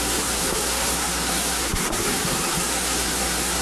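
Steady low electrical hum, as from mains-powered recording gear, with a few faint clicks near the middle.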